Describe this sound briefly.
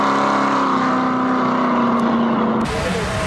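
Drag-racing car engines revving hard through a burnout and staging.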